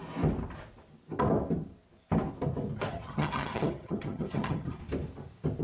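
Knocks and clunks of a heavy rough-sawn wooden barn door and its iron strap hangers as it is lifted and its rollers are set onto an overhead sliding-door rail. A few heavy clunks in the first two and a half seconds, then a run of smaller knocks and rattles.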